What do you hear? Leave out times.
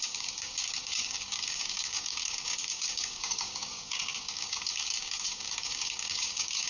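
Continuous fast typing on a 60% mechanical keyboard with Alps SKCM Salmon switches, a dense run of light key clicks with a few brief lulls.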